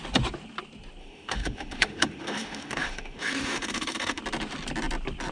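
Plastic dash trim panel of a LandCruiser 70 series being pried loose: scattered sharp clicks and plastic scraping as its tight retaining clips are worked free.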